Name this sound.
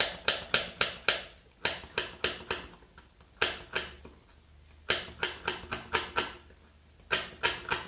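wire twisting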